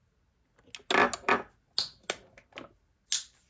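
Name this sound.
paintbrush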